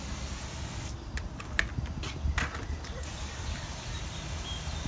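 Pressure washer wand hissing as it sprays oxygen-based cleaner solution onto brick steps for a pre-soak, over the steady low running of the gas pressure washer's Honda engine. The spray drops out for about two seconds in the middle, with a few short spurts, then resumes.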